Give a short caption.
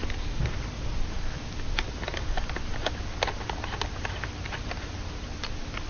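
Hand tools and small metal hardware clicking and tapping irregularly as old pipe clamps and fittings are worked off an antenna's centre mast. The clicks are light and uneven.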